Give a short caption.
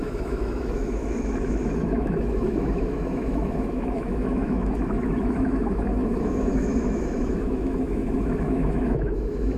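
Steady, muffled low rumble of water heard through an underwater microphone.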